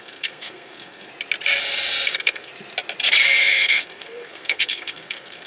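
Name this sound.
cloth wiping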